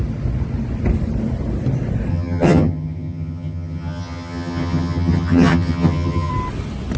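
A vehicle door thuds shut about two seconds in over a low rumble, which turns quieter after it. A second thud follows a few seconds later, then a short steady beep lasting under a second.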